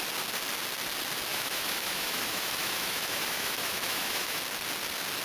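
Steady, even hiss of recording noise, with no distinct sound standing out above it.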